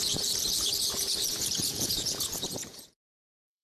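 Television static: a dense hiss with crackles and a faint steady tone, fading and then cutting off to silence about three seconds in.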